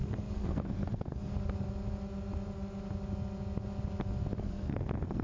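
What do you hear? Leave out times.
DJI Phantom quadcopter's motors and propellers buzzing steadily as it hovers, heard through its own onboard camera with wind rushing over the microphone.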